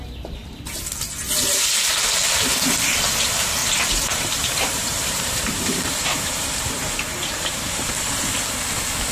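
Food sizzling in a hot sac pan: a loud hiss starts suddenly about one and a half seconds in, then settles to a steady sizzle with scattered crackles.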